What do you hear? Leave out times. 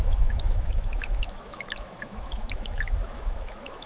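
Shallow, rocky stream trickling and babbling over stones, with many small bright splashes.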